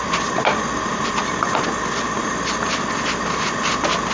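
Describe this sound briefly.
Steady hiss of a portable gas burner heating a pita bread in a nonstick pan, with sharp clicks and knocks as the hand presses the bread and the pan is touched.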